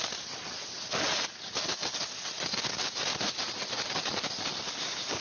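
Ultrasonic dental scaler working on a dog's teeth: a steady high-pitched whine with dense crackling as the vibrating tip chips tartar off the teeth.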